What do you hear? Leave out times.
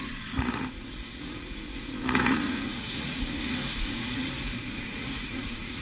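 Motocross dirt bike engine heard from a helmet-mounted camera, revs repeatedly rising and falling as it is ridden hard over the track.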